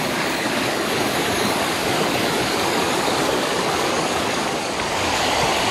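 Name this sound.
stream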